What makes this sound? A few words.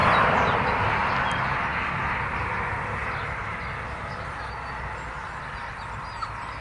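puppy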